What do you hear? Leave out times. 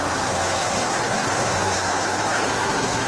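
Engine of a heavy off-road truck working under load, its pitch stepping up and down as it is revved.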